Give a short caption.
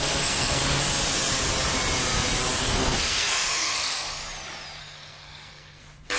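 Angle grinder with an abrasive disc grinding the steel of a knife blank cut from a circular saw blade.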